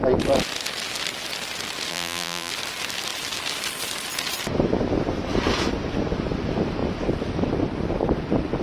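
Hands handling and routing a wire cable along an electric scooter's deck, giving faint rustling and handling noise. A steady hiss runs for about four seconds, then gives way to a rougher rumbling noise like wind on the microphone.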